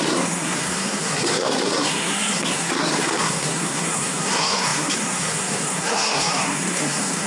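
A climber's hard, effortful breathing while moving on an overhanging boulder traverse: about five sharp exhalations, one every second and a half or so, with a couple of faint taps between them.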